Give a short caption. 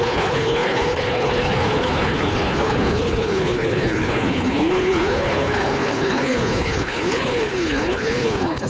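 Dirt-track race car engine running at high revs for a long stretch, its pitch wavering up and down as the throttle is worked.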